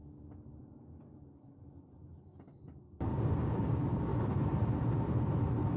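Camper van running inside the cab, first a moderate low engine hum at low speed with a few light clicks, then, about three seconds in, an abrupt switch to loud road and wind noise of the van at highway speed with a faint steady whine in it.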